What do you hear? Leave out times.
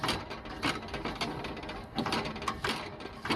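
Grill brush scrubbing a metal barbecue grate over hot coals.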